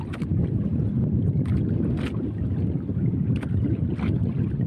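Wind buffeting the microphone aboard a small fishing boat at sea: a steady, loud low rumble, with several short sharp knocks or splashes through it.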